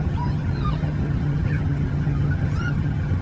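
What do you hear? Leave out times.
Steady low road-and-engine rumble of a car driving on a highway, heard from inside the cabin.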